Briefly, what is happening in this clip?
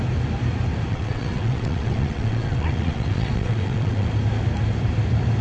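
Engines of slow-moving parade vehicles running in a steady low rumble.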